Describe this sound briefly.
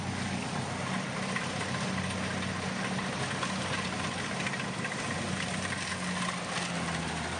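Engine of a four-wheel farm utility vehicle idling steadily: a low, even hum throughout.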